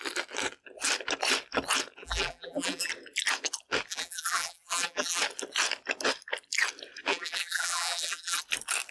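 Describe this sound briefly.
Close-miked crunching and chewing of a crisp deep-fried perilla seed-stalk fritter, bite after bite, with several louder spells of crunching between quieter chewing.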